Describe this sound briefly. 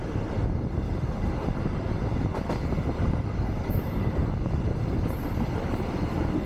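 Merak local passenger train running on the rails.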